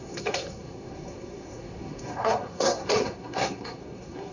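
Kitchen utensils clinking while spices are added for cooking: a single knock about half a second in, then a quick run of four or five sharp clinks in the second half.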